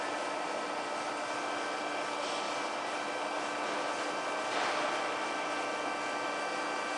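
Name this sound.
band saw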